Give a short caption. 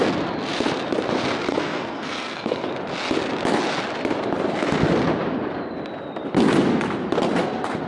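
Consumer fireworks and firecrackers going off all around: a dense, continuous run of bangs and crackling.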